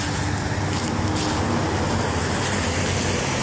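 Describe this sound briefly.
Steady low rumble of road traffic on a highway, with a little wind on the microphone.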